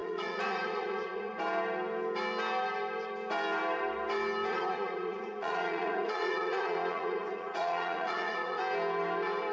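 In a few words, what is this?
church bell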